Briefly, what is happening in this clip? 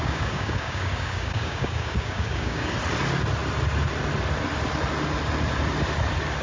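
Wind buffeting the microphone on a moving motor scooter, with the scooter's small engine running underneath as it rides steadily along a street.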